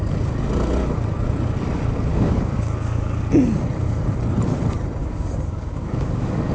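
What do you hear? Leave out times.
Motorcycle engine running on an off-road trail, its note rising and falling with the throttle.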